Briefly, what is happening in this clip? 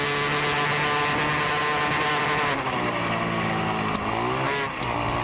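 Speedway bike's single-cylinder engine at racing speed on the dirt oval, heard up close from on board, its pitch rising and falling as the throttle opens and closes through the turns.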